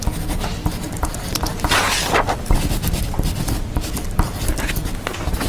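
Pencil writing on paper: scratchy strokes with small taps of the lead, a few longer strokes standing out.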